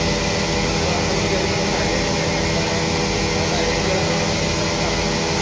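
Steady mechanical hum, an even noise with several low steady tones that holds the same throughout.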